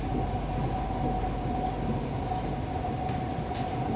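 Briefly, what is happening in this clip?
Inside a Kawasaki-Sifang C151B metro car running at steady speed: an even rumble of wheels on rail with a steady whining tone over it and a few faint clicks.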